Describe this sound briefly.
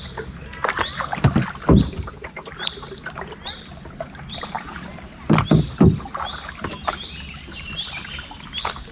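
Kayak paddling: the paddle blades strike and splash in the river water.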